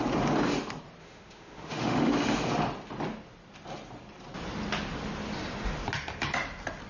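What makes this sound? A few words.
roller shutter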